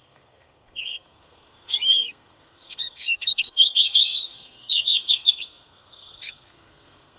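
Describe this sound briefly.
Eurasian jay nestlings begging at the nest.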